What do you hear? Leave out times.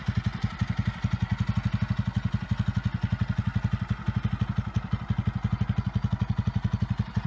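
TVS Apache RTR 200 4V's single-cylinder engine idling steadily, with a rapid, even pulse of exhaust beats and no revving.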